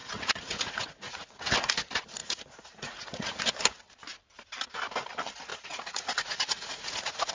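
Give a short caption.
Wrapping paper crinkling and rustling as it is handled and folded around a toy box, in an irregular stream of crackles with a few louder sharp crackles.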